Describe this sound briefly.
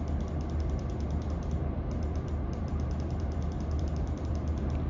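Computer mouse scroll wheel ticking in quick runs of clicks, with short pauses between the runs, over a steady low hum.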